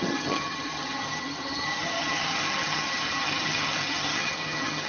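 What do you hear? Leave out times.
Flux-cored arc welding on carbon steel plate: the arc crackles and hisses steadily, with a steady machine hum underneath.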